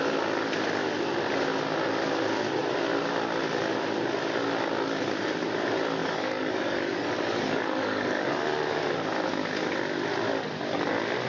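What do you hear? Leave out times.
Several Honda CRF dirt bikes' single-cylinder four-stroke engines running hard together as they circle inside a steel mesh globe of death: a loud, continuous din whose pitch rises and falls constantly.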